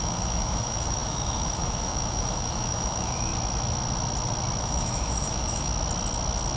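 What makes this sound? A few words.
ambient noise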